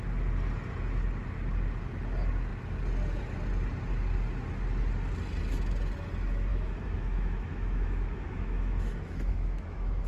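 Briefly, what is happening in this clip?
Storm wind buffeting the microphone.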